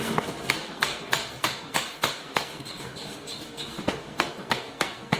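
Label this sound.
forging hammer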